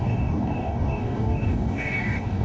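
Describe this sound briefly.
Heavy diesel machinery, a large Komatsu hydraulic excavator loading a Komatsu HD465 haul truck, running with a steady low rumble.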